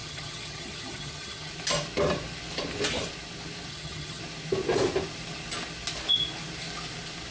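Cabbage frying and steaming under the lid of a cast iron skillet, a faint steady sizzle, broken by a few sharp kitchen knocks and clatters about one and a half, two and a half and four and a half seconds in.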